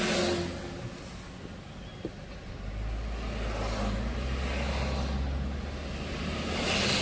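Car heard from inside the cabin pulling away from a standstill: a low engine and road rumble comes up about two and a half seconds in and holds as it gathers speed. Passing traffic swells by and fades three times.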